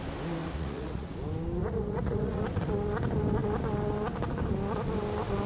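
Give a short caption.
Wind buffeting the microphone and small waves washing onto the sand, with a steady wavering drone of motorboat engines out on the water.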